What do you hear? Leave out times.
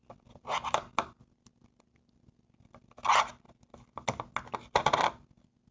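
A plastic spoon stirring and scraping sticky homemade slime in a bowl, in five or so short noisy bursts.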